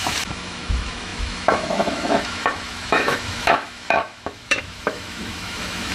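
Cabbage and mashed vegetables sizzling in a frying pan, stirred with a wooden spoon. In the middle comes a run of sharp clicks and knocks as chopped red onion is scraped off a wooden chopping board with a knife into the pan.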